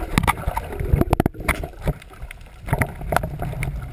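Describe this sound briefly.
Water gurgling and rushing around an underwater camera during a free dive, uneven and muffled, with louder stretches and many scattered sharp clicks and knocks.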